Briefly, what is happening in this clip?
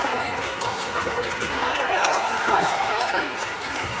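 Basketball game sound in an arena: a basketball dribbled on the hardwood court amid steady crowd chatter and players' voices.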